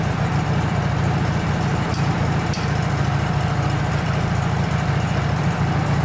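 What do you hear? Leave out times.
Wood-Mizer LT15 portable sawmill's engine running steadily at idle while it warms up.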